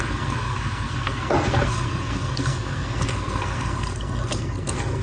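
Thick salsa scraped from a bowl into a pan of shredded chicken and onions, then stirred in with a spatula: soft, wet squishing and scraping. A single sharp knock about one and a half seconds in, over a low steady hum.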